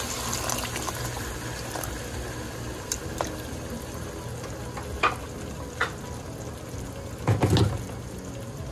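Hot water poured into a pot of sautéed pork and shrimp, sizzling as the pour ends, then settling into a low steady simmering hiss. A wooden spoon knocks against the pot a few times, loudest in a quick cluster about seven and a half seconds in.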